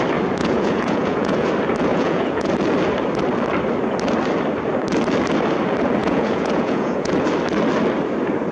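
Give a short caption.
Aerial firework shells bursting in quick succession.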